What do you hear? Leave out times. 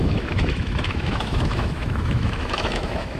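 Wind rushing over the microphone of a mountain bike descending a dirt trail, with tyre noise and irregular knocks and rattles as the bike runs over bumps.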